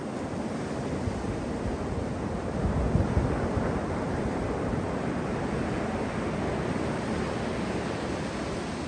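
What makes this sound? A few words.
ocean waves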